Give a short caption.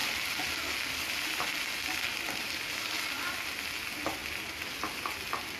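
Ground tomato, onion, ginger and garlic paste sizzling in hot oil in a nonstick kadai while a steel ladle stirs it, clicking and scraping against the pan now and then. The sizzle slowly dies down.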